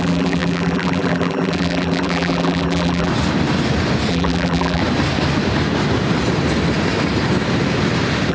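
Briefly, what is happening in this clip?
Freight cars of a mixed manifest train rolling past: the steady rumble and rattle of steel wheels running on the rails.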